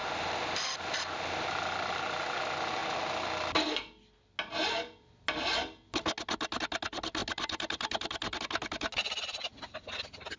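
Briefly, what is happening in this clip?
A steel bolt head being ground on a power disc sander.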